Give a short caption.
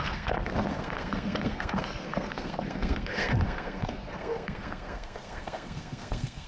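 Mountain bike rolling over a rocky trail: an irregular clatter of tyres and frame knocking on stones.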